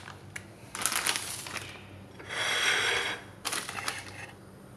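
Plastic instant-noodle packet crinkling and rustling as it is picked up and handled. It comes in three bursts, the loudest about halfway through.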